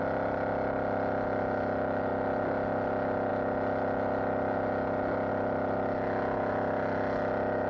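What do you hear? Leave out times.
Inboard engine of a small open speedboat running steadily under way, a constant drone.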